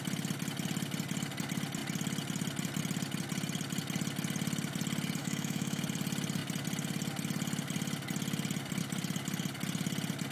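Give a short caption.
Stuart Turner two-stroke stationary engine driving its 50-volt DC generator, running steadily with a rapid, even firing beat while lighting a board of bulbs.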